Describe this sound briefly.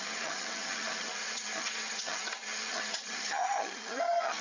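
Countertop blender motor running steadily, churning a thick mix of fried chicken, biscuit, potato wedges and cola.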